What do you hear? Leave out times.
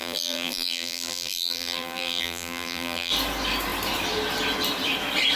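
Small parrots squawking and chirping in short, sharp, high calls at irregular intervals, over a faint steady hum.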